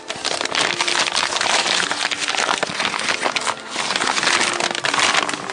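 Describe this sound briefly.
Padded paper mailer being handled and opened by hand: continuous crinkling and rustling of paper with many small crackles.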